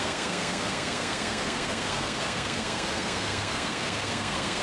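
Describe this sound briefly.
Waterfall pouring into a cave pool: a loud, steady rush of falling water.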